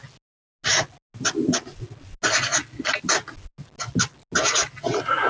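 Felt-tip marker writing on paper: a run of faint, short scratchy strokes, one after another, with a soft thump near the end.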